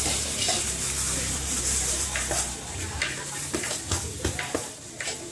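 Rice poured from a woven bamboo basket into a large pot of water over a wood fire, with a steady hiss of pouring grain, water and fire. From about three and a half seconds in, a wooden stirring paddle knocks sharply against the pot several times.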